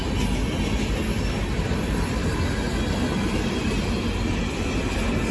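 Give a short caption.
Freight train cars, mostly empty centerbeam flatcars, rolling past close by: steel wheels on the rails making a steady, loud low rumble.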